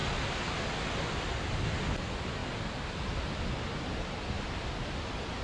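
A waterfall: a steady, even rush of falling water. Near the end it changes abruptly to a duller rush.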